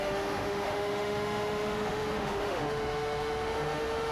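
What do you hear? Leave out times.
Formula 1600 single-seater's engine at full throttle, very loud, climbing steadily in pitch through the gears.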